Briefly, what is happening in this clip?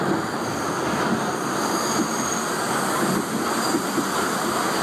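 New York City Subway E train running through a tunnel: a loud, steady rumble of wheels on rails.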